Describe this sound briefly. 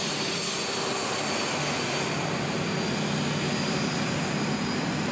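InterCity 125 (HST) high-speed diesel train running past on the platform road.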